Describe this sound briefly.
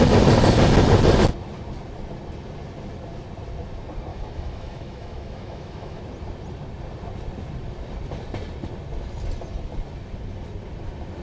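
Express passenger train running at speed, heard loud from the moving coach with the camera held outside: a dense rush of wheel-on-rail rumble and wind.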